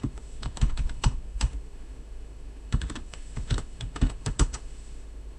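Keystrokes on a computer keyboard, typing a command in two quick runs of clicks with a pause of about a second between them.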